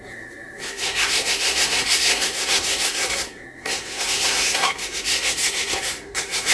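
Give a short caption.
Cast intake manifold being rubbed clean by hand on its gasket faces.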